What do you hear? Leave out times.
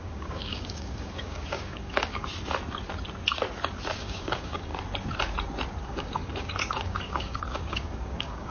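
Close-miked eating sounds of beef bone marrow being sucked and slurped from braised bones: wet smacks, mouth clicks and chewing, in scattered short bursts.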